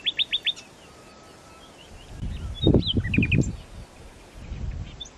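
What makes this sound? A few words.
bird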